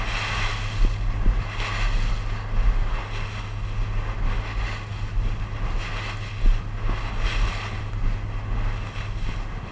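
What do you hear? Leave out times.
Motorboat engine droning steadily under the rush and splash of water against the hull, with wind buffeting the microphone in repeated gusts.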